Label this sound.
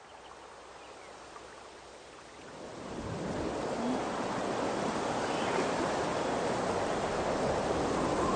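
waterfall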